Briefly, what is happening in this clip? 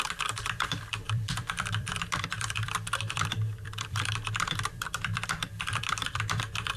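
Typing on a Durgod Taurus K320 mechanical keyboard with Cherry MX Brown tactile switches, set on a desk mat.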